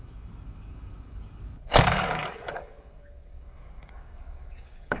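Sabre M20S spring-powered foam-dart sniper blaster, with its 26 kg spring, firing once about one and a half seconds in: a sudden sharp crack that fades over about a second. A fainter sharp click follows near the end.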